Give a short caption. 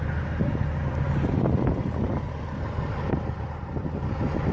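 An engine running steadily at idle, with wind buffeting the microphone.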